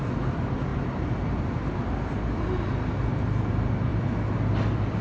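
Metro-North commuter train at the platform, a steady low hum over a rumble that grows a little stronger about three and a half seconds in.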